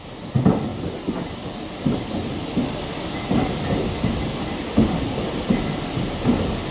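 Heritage railway carriage rolling slowly along the line, heard from on board: a steady rumble with heavy clunks of the wheels over rail joints, one roughly every half second to a second.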